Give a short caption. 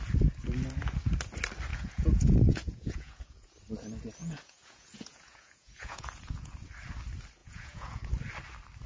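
Rustling and footsteps through brush and grass.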